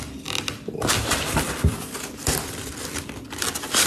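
Cardboard donut box being handled and tilted: papery rustling and scraping with a few short sharp taps, the loudest about one and a half seconds in.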